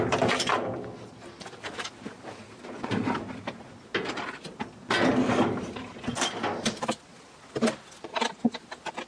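Plastic washing machine tub and its parts being handled: scattered knocks, clicks and scrapes, with a louder stretch of scraping about four and a half seconds in.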